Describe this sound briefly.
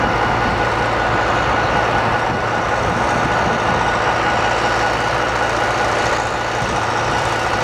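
Diesel locomotive hauling loaded ballast hopper wagons as it approaches along the track.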